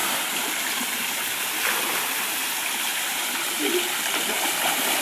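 Steady rushing of flowing water, an even hiss without a break.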